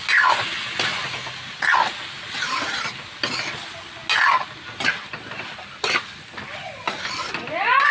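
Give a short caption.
Potatoes and onions with masala paste frying in a metal wok: a steady sizzle.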